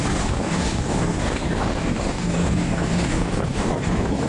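Wind buffeting the microphone on a fast-moving RIB, over the rush of the hull through the water and the drone of outboard motors, with a faint steady engine hum through the middle.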